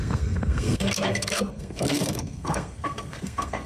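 Ratchet strap being worked over boats loaded on a trailer: a run of irregular clicks and metallic rattles, densest in the middle and thinning out near the end.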